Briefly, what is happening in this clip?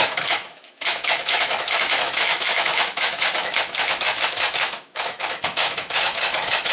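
Sears Tower Commander manual portable typewriter, built by Smith-Corona on its Sterling 5AX mechanism, being typed on quickly: a fast, continuous run of typebar strikes with a few short pauses.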